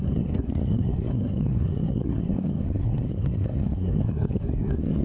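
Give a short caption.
Wind rushing over a hang glider's keel-mounted camera in flight: a steady, loud low rumble of wind noise on the microphone.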